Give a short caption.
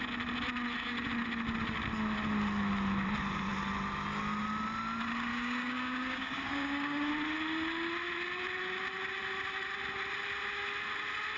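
Sport motorcycle engine heard close to its carbon-fibre slip-on exhaust at track speed, loud and steady. Its pitch sinks and climbs slowly several times as engine speed changes.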